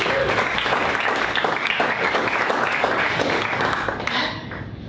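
Audience applauding: a dense patter of many hands clapping that dies away about four seconds in.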